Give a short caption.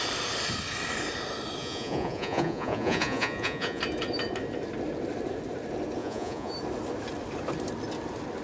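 Old steel passenger coaches rolling slowly along the track: a steady rumble of wheels on rail.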